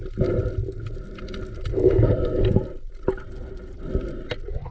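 Seawater sloshing and gurgling close to the microphone, with scattered small knocks and clicks; it swells louder about one and a half seconds in.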